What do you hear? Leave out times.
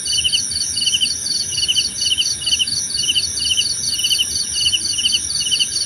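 Night chorus of crickets and other insects.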